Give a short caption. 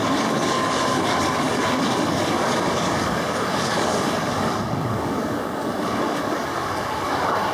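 ATR 72-600 twin-turboprop landing.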